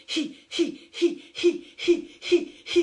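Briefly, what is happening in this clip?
A woman voicing the qigong 'he' healing sound for the heart.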